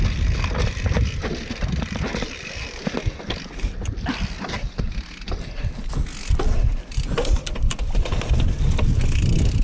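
Mountain bike ridden over a forest trail: wind rumbles on the microphone while the bike rattles and clicks irregularly over bumps, with ratchet-like ticking from the drivetrain.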